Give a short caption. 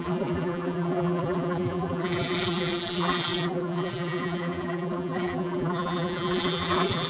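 Wood lathe motor humming steadily as the workpiece spins.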